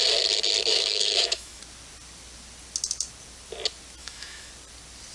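Steady hiss of radio static from a software-defined radio receiver's audio, cutting off abruptly about a second in, followed by a few soft clicks.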